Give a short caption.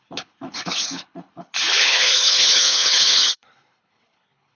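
A few short scrapes and knocks.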